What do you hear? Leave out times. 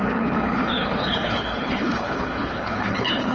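Steady engine-like hum of a radio-controlled model work boat under way.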